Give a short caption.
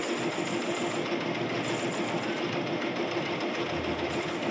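Metal lathe running with the chuck spinning and a cutting tool turning a gear blank: a steady, even mechanical running noise with a constant hum.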